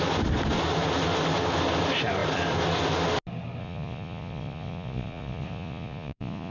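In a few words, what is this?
toothbrush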